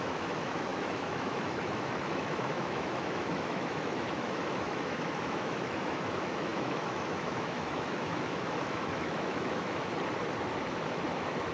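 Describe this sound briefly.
Stream water rushing steadily over rocks through shallow rapids.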